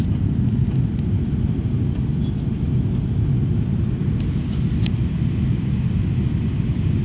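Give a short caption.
Airliner cabin in flight through turbulence: a steady low rumble of jet engine and airflow noise.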